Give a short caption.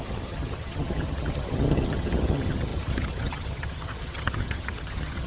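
Rain falling on a pool of standing water, a steady hiss with many sharp drop-splashes.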